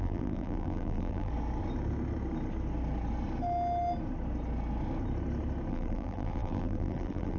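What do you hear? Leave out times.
Volvo D7C six-cylinder diesel of a Volvo B7TL bus running, heard from inside the lower deck.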